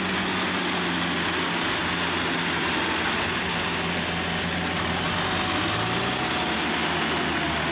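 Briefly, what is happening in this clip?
Kubota tractor's diesel engine running steadily as the tractor pulls its steel cage wheels through a flooded rice paddy.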